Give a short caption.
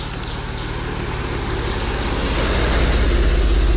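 Ford Explorer Sport's twin-turbo V6 with a Borla aftermarket exhaust, driving up and passing close by.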